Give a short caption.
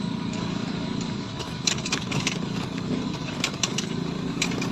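Ride noise inside a small e-bike cab on a wet street: tyre hiss and spray on the wet road, with light rattling.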